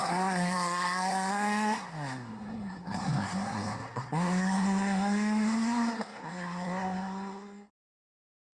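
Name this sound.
rally car engine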